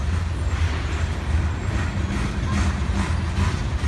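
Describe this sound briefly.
Freight cars of a passing mixed train rolling steadily over the rails with a heavy low rumble, mixed with the idling of BNSF diesel locomotives standing on the next track.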